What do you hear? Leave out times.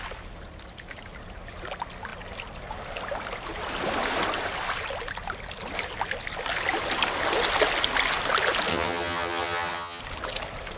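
Ocean surf.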